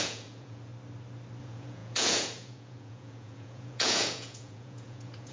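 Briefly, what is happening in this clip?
WE G18C gas blowback airsoft pistol with a steel slide firing through a chronograph during an FPS test.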